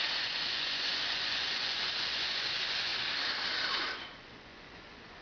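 Compressed air hissing steadily out of a freshly drilled hot-tap hole in a pressurized compressed-air line as the drill bit is backed out through the valve; the hiss cuts off abruptly about four seconds in as the valve is closed.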